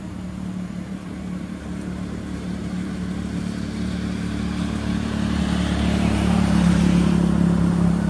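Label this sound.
vehicle engine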